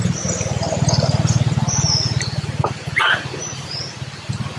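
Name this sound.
monkey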